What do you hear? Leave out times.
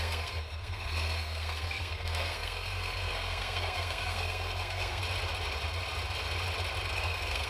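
Yerf Dog go-kart's small engine running as the kart drives over grass, heard from on board the kart, with a deep steady drone and rattle.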